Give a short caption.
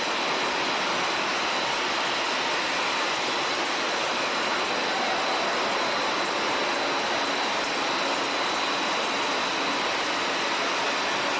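Steady machinery din of a running PP/PS plastic sheet extrusion line, an even loud noise with a thin high whine held over it throughout.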